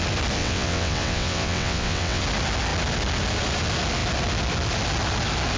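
NHL arena goal horn sounding without a break, loud and so heavily distorted that it comes out as a harsh, noisy blare.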